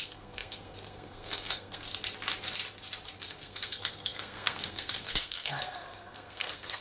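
Small clear plastic parts bag crinkling and rustling as it is handled and opened by hand, in irregular crackly rustles and clicks. The sound cuts off suddenly near the end.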